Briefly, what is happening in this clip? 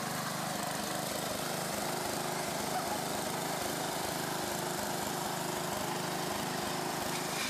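Engine of a Massey riding lawn tractor running loud and steady as it drives along with two riders aboard.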